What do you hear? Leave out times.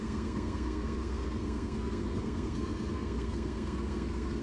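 Dirt late model race car's carbureted V8 idling steadily, now running after its ignition timing, which had been set way too high, was corrected.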